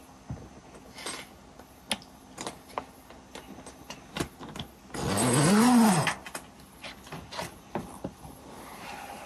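Scattered light clicks and knocks of someone moving about inside a camper trailer. About halfway through comes the loudest sound, a drawn-out voice sound from the man that lasts about a second and rises then falls in pitch.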